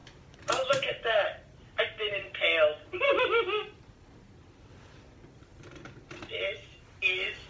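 A talking Olaf toy's recorded voice playing through its small built-in speaker, sounding thin and tinny: a few short phrases in the first half and another near the end.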